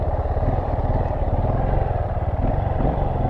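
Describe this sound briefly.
Dirt bike engine running steadily at low trail speed, with a few faint knocks from the bike over the rough ground.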